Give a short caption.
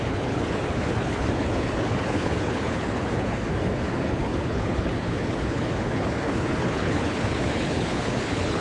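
Dettifoss waterfall pouring into its canyon, heard close up: a steady, loud rush of water.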